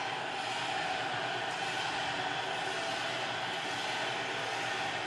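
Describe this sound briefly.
A loud, steady din of a big crowd with sustained droning tones in it, played back over a sound system as stadium atmosphere.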